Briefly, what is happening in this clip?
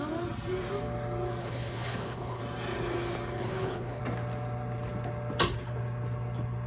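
A steady electric motor hum.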